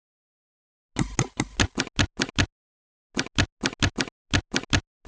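Computer keyboard keystrokes clicking one per character as a name is typed: about seven quick keystrokes, a pause of under a second, then about a dozen more, with dead silence between them.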